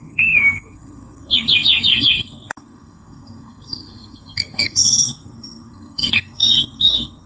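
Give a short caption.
Small birds chirping in short groups: a few separate down-slurred chirps, a quick run of rapid notes.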